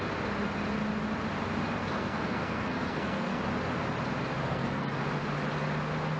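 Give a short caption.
A large engine running steadily.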